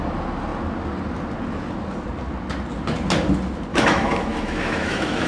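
Raw camcorder sound of inline skating on pavement: a steady rolling rumble, then several sharp clacks and knocks of skates a few seconds in, growing louder near the end.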